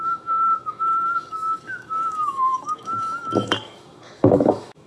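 A person whistling a wavering tune while red wine is poured from the bottle into a glass mason jar. The whistle stops about three and a half seconds in, followed by a short knock and a louder brief sound.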